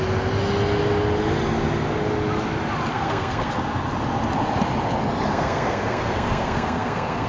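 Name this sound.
road traffic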